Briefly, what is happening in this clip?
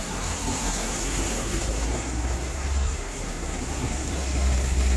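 Road traffic passing: trucks and a minibus driving by one after another, their engines a low rumble that swells as each goes past.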